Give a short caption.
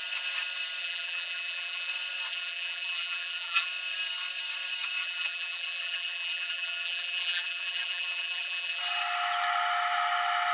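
A bowl gouge cutting a cherry bowl blank spinning on a wood lathe: a steady scraping hiss of the tool shearing the wood.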